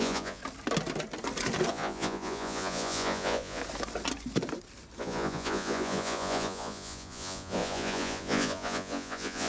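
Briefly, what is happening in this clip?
Litter being picked up with a grabber and dropped into a plastic bin bag: empty aluminium cans and plastic bottles clinking and clattering while the bag rustles, a near-continuous run of crackles and clinks.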